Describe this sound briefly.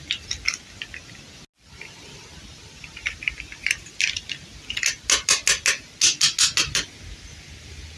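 Small hard-plastic dolls and their clip-on plastic dresses being handled and snapped together: three spells of quick clicking and rattling of plastic.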